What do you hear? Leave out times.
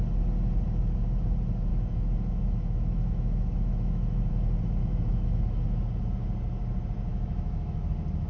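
Semi truck's diesel engine and road noise heard from inside the cab while driving: a steady low drone with a slowly shifting engine note.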